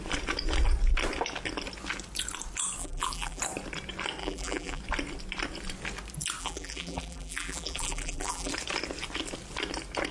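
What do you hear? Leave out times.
Close-miked mouth sounds of someone chewing food: a dense run of small wet clicks and crunches.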